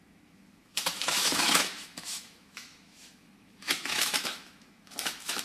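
Scissors cutting through the plastic packing tape that seals a cardboard parcel, in three scratchy bursts. The first comes about half a second in and is the longest and loudest; two shorter ones follow near the end.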